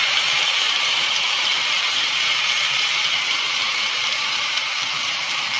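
HO scale model freight train running over the layout's track, with a steady rolling noise that slowly fades as the wagons move away.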